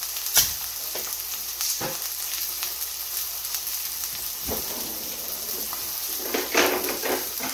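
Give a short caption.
Rib steak searing in a hot cast iron skillet greased with rendered beef fat, sizzling steadily. A few brief knocks come through the sizzle.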